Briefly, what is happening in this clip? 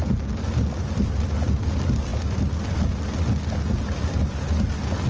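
Heavy rain drumming on a car's roof and windshield, heard from inside the cabin, with tyre and engine noise from driving on a flooded road underneath. It is loud and steady throughout.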